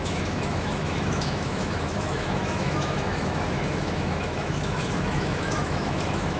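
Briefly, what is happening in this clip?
Aquarium water bubbling and dripping at the surface, with many small splashes over a steady low hum.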